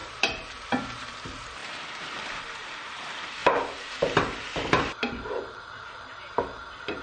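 Chopped onion and ground meat sizzling in a pot as a wooden spatula stirs them, with several sharp knocks of the spatula against the pot. The sizzle softens a little about two-thirds of the way through.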